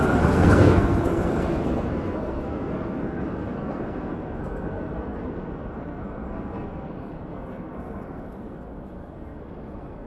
Railway Bridge, the train passing
recording made by Peter Cusack.
Prague, Czech Republic